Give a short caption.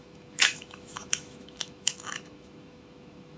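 Hands working sticky slime and soft clay, with scattered wet clicks and pops.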